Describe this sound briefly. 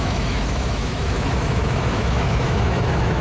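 Busy road traffic.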